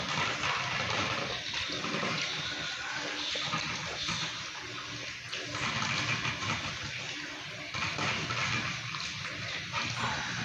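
A Belgian Malinois puppy eating dry kibble from a stainless steel bowl: steady crunching and chewing, with kibble clicking and rattling against the metal bowl.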